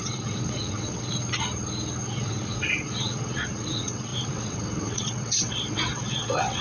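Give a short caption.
Night insects: crickets giving a steady high trill.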